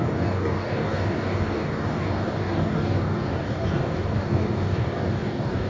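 Steady distant engine drone: a low hum with a few held tones, no rise or fall.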